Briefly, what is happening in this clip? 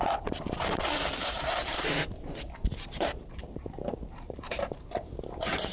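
A Staffordshire bull terrier crunching and chewing dry dog kibble from a stainless steel bowl, in irregular bursts of crunches with short pauses between mouthfuls.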